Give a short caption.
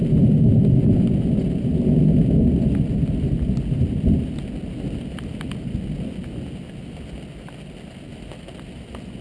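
Thunder rumbling in long rolling waves.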